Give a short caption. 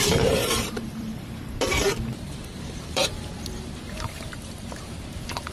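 Metal spoon scraping and clinking against a stainless steel pot while skimming and stirring simmering eel soup: a few short scrapes.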